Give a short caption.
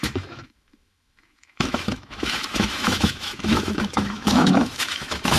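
Clothes and a box of clothing being handled and rummaged through.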